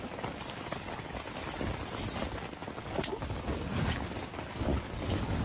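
Rustling and shuffling of a fabric sheet being handled, with soft knocks and one sharp click a little past halfway.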